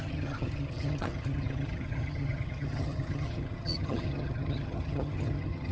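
Steady low rumble of a motor vehicle's engine running, with a few light knocks.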